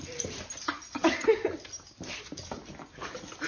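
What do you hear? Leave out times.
Excited dog whining in repeated short cries that bend up and down in pitch.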